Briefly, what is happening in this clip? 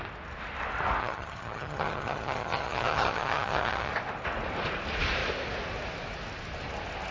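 Explosive demolition of a colliery shaft headframe.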